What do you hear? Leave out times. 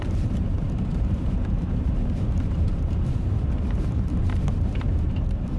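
Steady engine and road noise of a car driving through a road tunnel, heard from inside the cabin.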